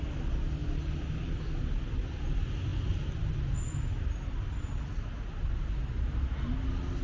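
Steady city street traffic noise: a continuous low rumble of passing cars along the roadway.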